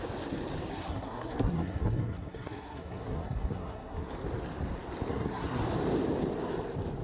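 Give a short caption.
Wind buffeting the microphone over surf breaking on the beach.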